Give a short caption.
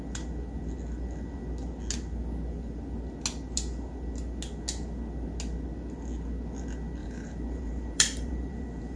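Scattered sharp clicks and snaps of a small hand tool cutting and prying at the melted plastic seal on the base of a 1971 Hot Wheels Sizzler toy car.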